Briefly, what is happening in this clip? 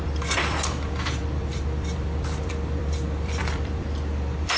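Metal tools and parts knocking and clanking on a steel workbench: scattered single clanks.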